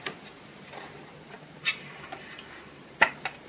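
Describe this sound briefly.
Scattered light plastic clicks and taps, a dozen or so spread unevenly, from hands handling a 1:18 scale toy Humvee with its rear boot lid open.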